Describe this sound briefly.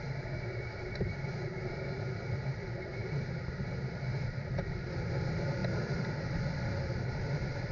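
Motorcycle engine running steadily at cruising speed.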